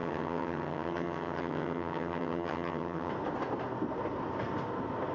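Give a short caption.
R62A subway car running at speed on elevated track, heard from inside the car: steady rumble and rail noise with a constant high whine and scattered clicks.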